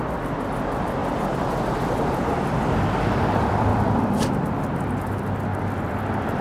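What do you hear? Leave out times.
Road traffic.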